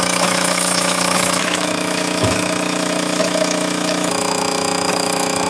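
Loud, steady electric buzz of a kitchen appliance's motor or pump, starting abruptly. A high thin tone joins it about two-thirds of the way through, and it cuts off suddenly just after the end.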